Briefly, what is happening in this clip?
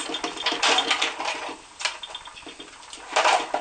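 Hand-cranked Cuddlebug die-cutting machine rolling a magnetic platform and cutting-plate sandwich through its rollers.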